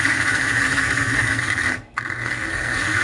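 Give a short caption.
American Flyer #21089 Washington 4-4-0 toy steam locomotive running on a roller stand.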